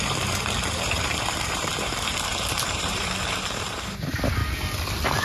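Small wood campfire hissing steadily, with a few sharp crackles and pops.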